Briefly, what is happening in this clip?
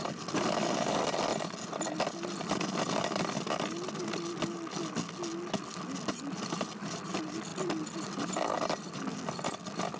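Bicycle rattling and clicking as it is ridden over a bumpy surface: a continuous, dense clatter of small knocks.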